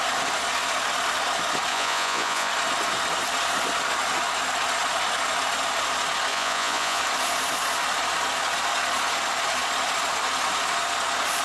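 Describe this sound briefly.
ARN460 rice combine harvester's engine running steadily at idle, with scattered light knocks and rustles as a straw jam is pulled by hand from the rear straw outlet.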